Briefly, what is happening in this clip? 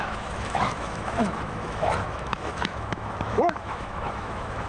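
Pit bull-type dog, worked up for bite work, whining and yipping in short excited cries.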